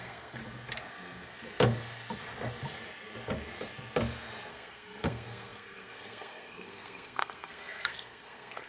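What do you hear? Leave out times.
Hot water swirling and sloshing in a water tornado maker's container, with a faint low hum underneath and several knocks as it is stirred and handled.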